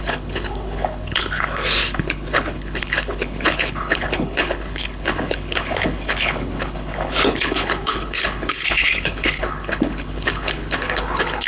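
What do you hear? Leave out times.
Close eating sounds: wet chewing of Schezwan fried noodles, with a metal fork clinking and scraping on a steel plate in irregular sharp clicks.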